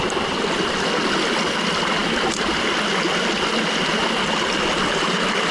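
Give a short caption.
Small rocky mountain stream running and babbling over stones in shallow riffles, a steady rush of water.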